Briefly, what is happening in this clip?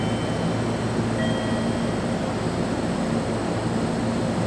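JR Central 313-series and 211-series electric train sets rolling slowly into the platform, with a steady motor hum and a few short wheel or brake squeals.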